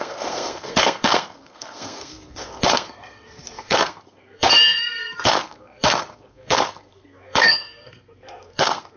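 Handgun firing about ten shots at an uneven pace, half a second to a second and a half apart. After a couple of the shots, struck steel targets ring with a clang.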